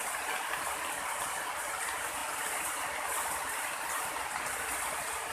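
Steady rain falling on a shallow muddy pool and the surrounding vegetation, an even hiss.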